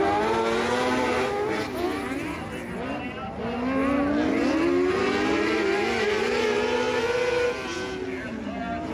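Several small open-wheel dirt-track race cars' engines running together in a heat race, their pitches rising and falling out of step as the cars accelerate down the straights and ease off into the turns.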